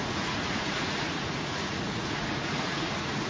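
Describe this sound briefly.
Steady hiss and rumble of bottling-plant machinery.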